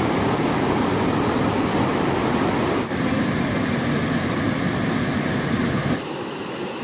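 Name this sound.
waterfall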